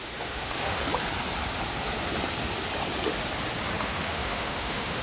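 Spring-fed river water flowing steadily, a little louder from about half a second in.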